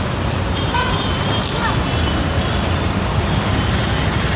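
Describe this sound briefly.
Street traffic noise: a steady low rumble of vehicles running past.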